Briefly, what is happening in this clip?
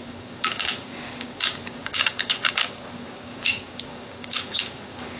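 Sharp metallic clicks and clacks of a single-action revolver being handled as its cylinder is fitted back into the frame, scattered irregularly and sometimes in quick runs of several clicks.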